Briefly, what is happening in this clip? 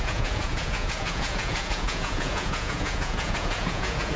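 A steam-hauled excursion train rolling steadily along the track, heard from aboard one of its cars: continuous wheel-and-rail running noise.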